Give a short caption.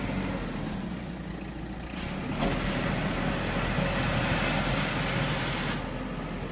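A JCB backhoe loader's diesel engine runs throughout as the machine drives and works its front loader bucket. The revs rise and fall several times.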